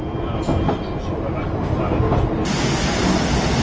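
Electric train noise: running noise with a few scattered clicks. About two and a half seconds in, it switches abruptly to a loud, steady hiss from an electric multiple unit standing at a platform.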